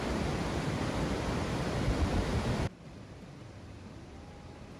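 Burney Falls pouring into its pool: a loud, even rush of falling water that drops suddenly to a softer rush about three seconds in.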